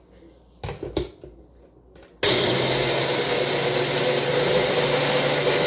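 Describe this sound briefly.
A couple of knocks.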